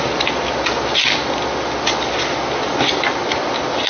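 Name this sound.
paper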